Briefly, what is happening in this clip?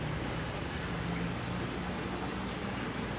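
Fish tank's water circulation: a steady rush of running water with a faint low hum.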